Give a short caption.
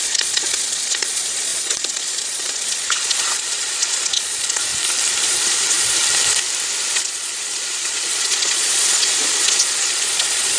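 Onions, green chillies and leaves sizzling in hot oil in a clay pot, stirred with a wooden spoon.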